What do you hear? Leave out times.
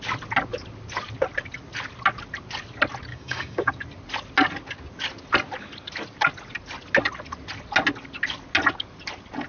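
A metal ladle scooping braising liquid and vegetable chunks from a roasting pan and pouring them into a wire-mesh sieve over a bowl.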